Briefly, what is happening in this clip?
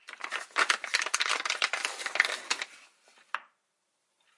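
Kitchen food-prep handling.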